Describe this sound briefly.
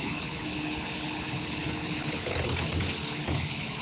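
Cat 320D2 hydraulic excavator running steadily as it swings a concrete tetrapod hanging on a chain from its bucket. Several short, sharp clanks and knocks cut through.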